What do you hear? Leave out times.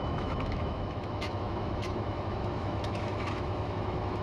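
Boeing 747-400 cockpit noise on the ground during engine start: a steady rush with a thin high tone, broken by scattered sharp clicks.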